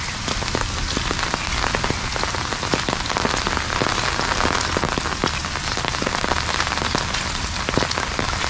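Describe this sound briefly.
Steady rain falling, with raindrops pattering on an umbrella held overhead: a continuous hiss dotted with many sharp individual drop hits.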